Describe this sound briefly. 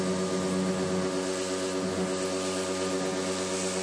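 Electric pressure washer running steadily, its motor and pump humming under load while the water jet hisses against the air conditioner's coil fins.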